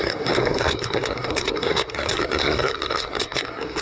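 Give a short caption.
Snow tube sliding down a packed, bumpy snow slope.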